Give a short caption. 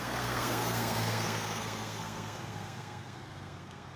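A vehicle passing on a rain-wet road.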